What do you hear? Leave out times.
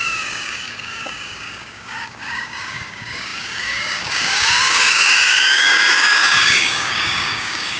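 Electric-converted OFNA Hyper 7 RC buggy making two speed passes.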